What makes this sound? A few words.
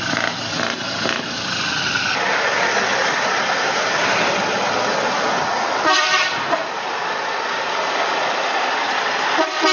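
truck horn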